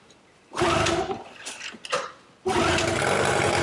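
Small outboard motor being pull-started. A short burst of cranking about a second in, then near three seconds in it catches and runs steadily, though its fuel tap is still turned off.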